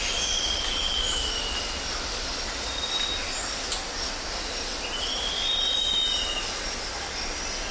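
Long, high whistling animal calls, one sliding down in pitch and a later one sliding up, over a chorus of high pulsing insect calls, with a low wind rumble on the microphone.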